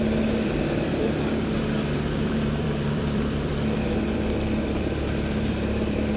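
L-13 Vivat motor glider's piston engine and propeller running at steady power in flight, heard from inside the cockpit as an even drone.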